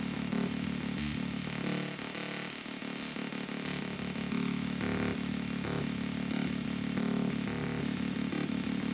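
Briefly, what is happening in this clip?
Audio signal played through a one-transistor DIY resonant low-pass filter, coming out as a steady, bass-heavy low drone with scattered clicks while the filter's knob is turned.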